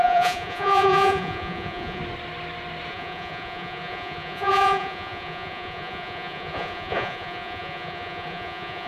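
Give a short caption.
Train horn sounded from aboard a moving train.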